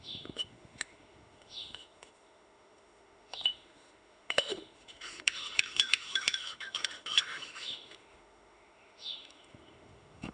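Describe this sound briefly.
Two bursts of rapid clinking, like dishes or glassware knocked together.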